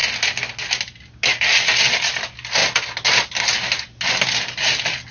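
Hands rummaging through loose LEGO pieces, with irregular rustling and clicking of small plastic parts while searching for one piece.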